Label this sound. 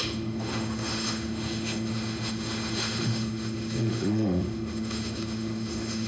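spoon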